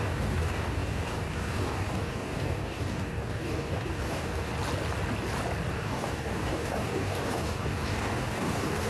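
Small sea waves washing over a shallow shore, a steady wash with wind rumbling on the microphone.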